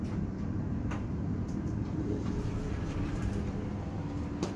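Hotel passenger elevator running: a steady low hum and rumble with a few faint clicks. A steady tone in the hum stops with a sharp click about four seconds in.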